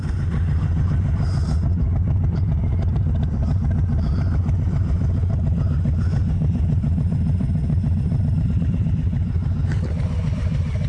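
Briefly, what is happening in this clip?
Harley-Davidson Street Bob's Milwaukee-Eight V-twin idling steadily through freshly fitted Rinehart slip-on mufflers, a low, even exhaust beat.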